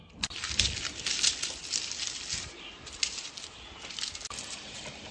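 Dry garlic skins crackling and crinkling as a head of garlic is peeled apart by hand, in quick, irregular crackles from about half a second in.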